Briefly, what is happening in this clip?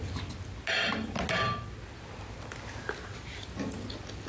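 Eating sounds.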